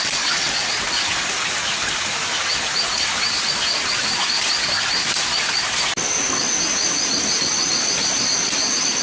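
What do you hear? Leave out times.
Insects trilling steadily in repeated pulsed bursts.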